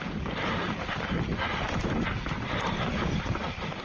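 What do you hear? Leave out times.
Mountain bike riding fast down a dirt forest trail: tyres rolling over dirt, roots and ruts, with constant irregular clattering and knocks from the bike over the bumps.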